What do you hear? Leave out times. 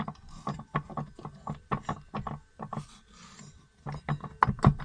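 Irregular metallic clicks and clunks from the output shaft and planetary gear set of a Chrysler A904 automatic transmission being turned and rocked by hand.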